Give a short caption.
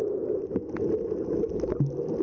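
Muffled underwater ambience picked up by a submerged camera.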